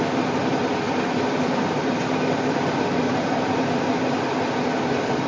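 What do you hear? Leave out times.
Steady mechanical hum and hiss that does not change.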